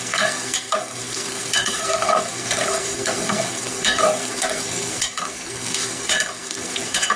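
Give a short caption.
A large metal spoon scraping and clinking against a stainless steel pan as crumbled Italian sausage is stirred.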